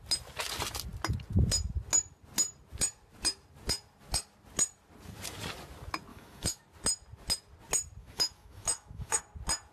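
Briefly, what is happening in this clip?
A hammer striking a 3/8-inch steel anchor bolt, driving it into a hole drilled in granite.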